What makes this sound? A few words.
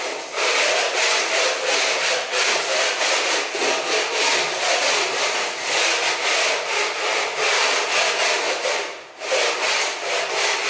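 putty blade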